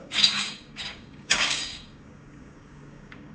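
Handling noise from small hard objects being moved: two short rustling scrapes, about half a second and a second in, then a couple of faint clicks.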